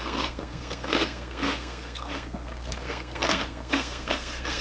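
A person chewing a mouthful of crunchy O-shaped fruit-flavoured cereal close to the microphone, crunching roughly twice a second.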